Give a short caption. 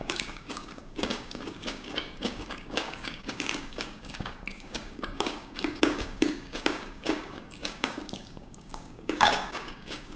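Close-miked biting and chewing of fresh green grapes, with crisp juicy pops and wet mouth sounds.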